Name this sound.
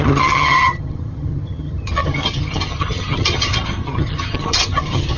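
chain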